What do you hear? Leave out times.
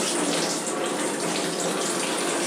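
Engine coolant pouring in a steady stream from a disconnected, lowered radiator hose into a drain pan as the tractor's cooling system is drained.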